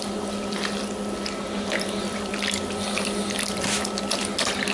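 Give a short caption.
Plastic spoon stirring navy beans in water in a slow cooker crock: faint wet sloshing and squishing, with scattered light clicks of the spoon against the crock.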